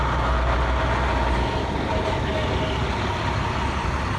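Heavy truck engines running at idle: a steady low rumble that eases about one and a half seconds in, with a faint hum above it.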